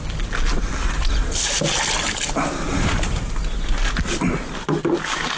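Water tipped out of a clear plastic storage box, splashing onto the ground, with a strong splash about one and a half seconds in. Clicks and knocks of the plastic box being handled, over a steady low rumble.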